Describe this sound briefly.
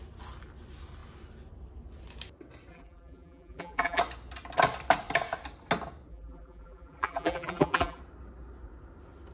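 A few sharp knocks of a chef's knife on a wooden cutting board as macadamia nuts are chopped. Later come clusters of light clattering and clinking from kitchen handling.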